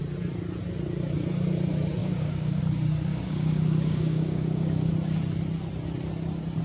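A motor vehicle's engine running steadily with a low hum, getting louder about one and a half seconds in and then holding.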